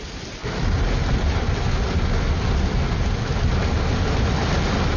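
Heavy rain on a car, heard from inside the cabin. About half a second in, a loud low rumble comes in suddenly and holds steady under the rain noise.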